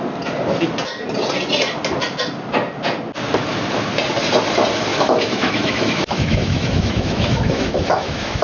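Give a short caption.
Wok cooking: a metal ladle clanks and scrapes against a wok, with rapid knocks throughout, while food sizzles in hot oil.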